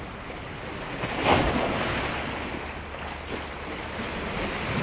Kalkan, Turkey - 915e waves on the rocks
Binaural recording of waves hitting rocks in the small cove near the beach.
Binaural recording made with DPA 4560 on Tascam DR 100 MK III.